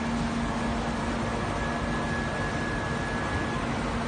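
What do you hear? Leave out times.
LDPE plastic film recycling washing line running: electric motors and machinery making a steady, loud noise with a constant hum and a fainter high whine that comes and goes.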